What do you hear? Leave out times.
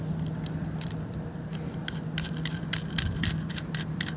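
Small metal parts of a folding survival multi-tool clicking and clinking in the hands as the axe head is taken off the handle and the saw blade fitted. A steady low hum runs underneath.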